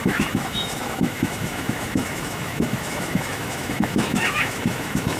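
Marker pen writing on a whiteboard: faint, irregular little taps and ticks as the tip strikes and lifts from the board, with a few soft squeaks.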